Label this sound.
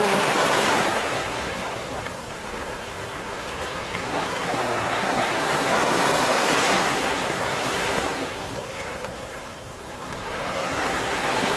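ocean waves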